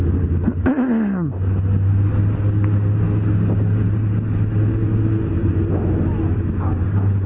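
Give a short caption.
Honda CB600F Hornet's 600 cc inline-four engine running steadily at low road speed.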